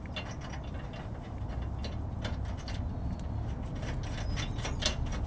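Small irregular metallic clicks and scrapes of a flange nut being spun by hand down a carriage bolt onto a steel cross member, with a few sharper ticks. A steady low hum sits underneath.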